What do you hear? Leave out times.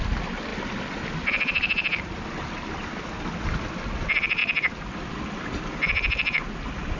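Frogs croaking at a stream.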